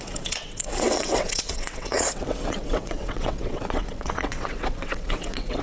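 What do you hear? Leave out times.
Close-up eating sounds of whole marinated prawns: shells crackling and crunching as they are pulled apart and bitten, with wet chewing in between. The crunches come in louder clusters.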